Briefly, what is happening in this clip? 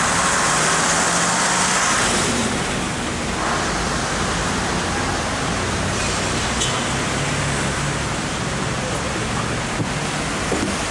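Steady engine and road noise of a moving bus, with surrounding traffic.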